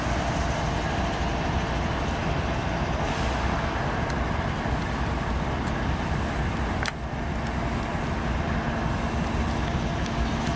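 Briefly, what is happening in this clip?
Several CSX GE diesel-electric freight locomotives passing close by, their engines running under a steady noise of wheels on rail.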